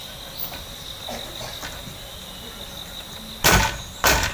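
Insects chirring steadily in the background, then two short, loud swishes about half a second apart near the end.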